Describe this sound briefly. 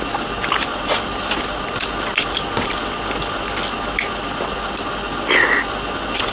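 Close-up eating sounds: a hand squishing and mixing rice with sour curd on a plate, with chewing and lip smacks.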